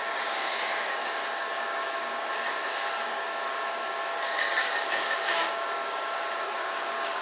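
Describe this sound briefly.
Electric sander running steadily with a motor whine.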